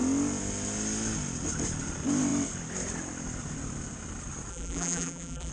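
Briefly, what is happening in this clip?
Dirt bike engine running under load as it is ridden along a rough single-track trail.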